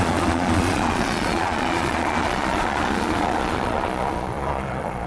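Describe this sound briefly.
Two electric trains passing trackside. First a Normandy regional electric multiple unit rolls past close by, its wheels beating rhythmically over the rail joints.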